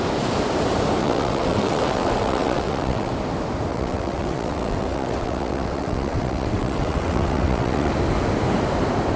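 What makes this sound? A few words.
surf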